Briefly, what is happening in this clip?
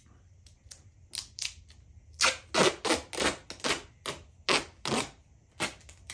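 Duct tape being pulled off the roll in short jerky rips.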